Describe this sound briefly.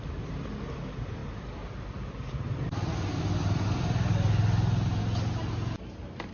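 Street traffic.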